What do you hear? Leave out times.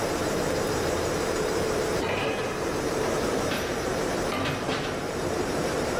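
TENZ TP-B-20L cosmetic powder mixer running, a steady machine hum with one constant tone as it churns pink powder in its stainless-steel trough.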